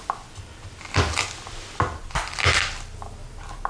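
A chef's knife knocking and crunching on a plastic chopping board as peeled garlic cloves are pressed flat under the blade: about six short sharp knocks between about one and three seconds in.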